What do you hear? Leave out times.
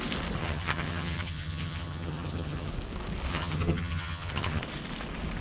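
Wind buffeting the microphone of a rider-mounted camera on a fast mountain-bike descent, with the crunch and crackle of tyres rolling over a loose gravel trail.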